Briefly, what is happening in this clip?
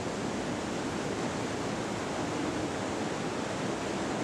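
Waterfall rushing: a loud, steady, unbroken noise of falling water.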